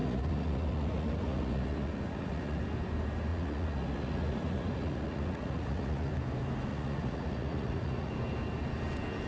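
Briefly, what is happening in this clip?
Outdoor packaged air-conditioning unit running in cooling mode with its service panels open: a steady, loud mechanical hum and whir from the compressors and fan, with a few faint clicks.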